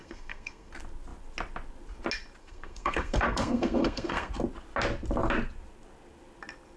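Irregular clicking, scraping and knocking of small metal hand tools against the metal end housing of a Sinclair C5 electric motor, as a carbon brush that is stuck or worn down is pried at in its holder. The knocks are loudest and most frequent in the middle.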